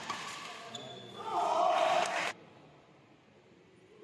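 Badminton doubles rally: sharp racket strikes on the shuttlecock and shoe squeaks on the court, then a loud shout about one and a half seconds in that cuts off abruptly a second later as the point ends.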